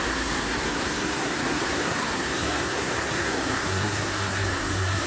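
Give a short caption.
Tiered outdoor fountain splashing steadily as water spills over its stone ledges into the pools below, with jets spouting at the top.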